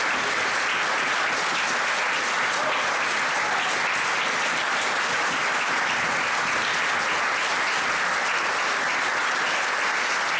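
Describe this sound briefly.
An audience applauding, a steady, unbroken clapping that keeps the same level throughout.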